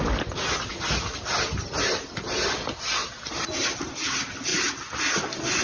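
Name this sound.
scrubbing brush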